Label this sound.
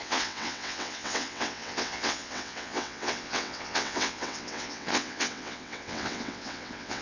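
freight train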